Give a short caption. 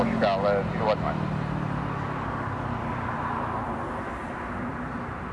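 Jet airliner passing low overhead on final approach with its gear down.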